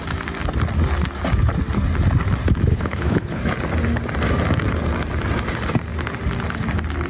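Strong wind buffeting the microphone: a loud, rough rush with a low rumble and fine crackling.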